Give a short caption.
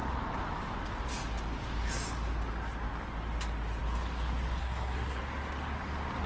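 City road traffic, cars passing on the street beside the pavement, with a steady low rumble and a few short clicks.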